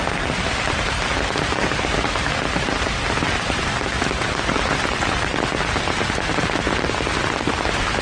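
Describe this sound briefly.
Steady rain falling on forest leaves and a wet walkway, a dense patter of drops throughout.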